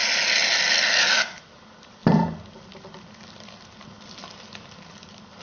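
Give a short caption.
Hands squishing and kneading a sticky shaving-cream slime in a bowl: quiet wet squelching and rubbing.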